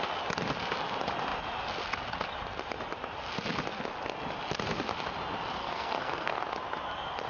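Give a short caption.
Fireworks display.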